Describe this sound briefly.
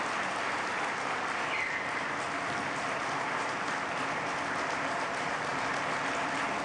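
A large crowd applauding steadily.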